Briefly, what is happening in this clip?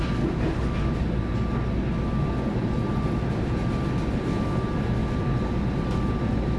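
Passenger train running along the track, heard from inside the car: a steady rumble of wheels on rail with a thin constant whine above it.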